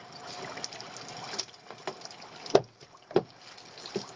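Wet lobster-pot rope and floats being hauled in and coiled by hand over the side of a small boat, with water dripping and a few sharp knocks, the loudest a little past halfway.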